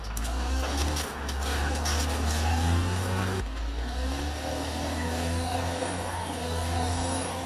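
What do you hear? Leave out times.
Caterpillar D6R XL bulldozer's diesel engine working under changing load, its pitch dropping and climbing as the dozer pushes, with a thin high whine that comes and goes.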